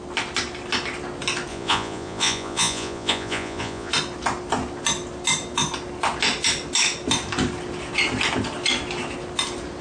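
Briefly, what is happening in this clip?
Metal spoon clinking repeatedly against a glass mixing bowl as a wet marinade is stirred through pieces of pork.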